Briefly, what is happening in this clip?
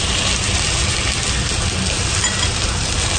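Raw pork cubes sizzling in hot oil with sautéed onions.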